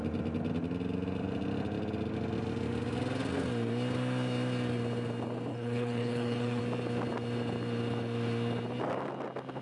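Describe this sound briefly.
A motor vehicle's engine running steadily.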